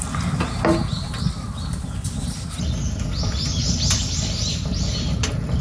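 A single sharp knock about half a second in, then a small bird calling a quick run of repeated high, falling chirps, over a steady low outdoor rumble.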